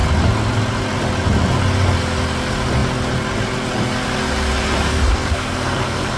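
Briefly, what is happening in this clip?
Steady drone of a Renault car transporter's engine and loading gear running as a car is drawn up onto its bed, with a few low thuds.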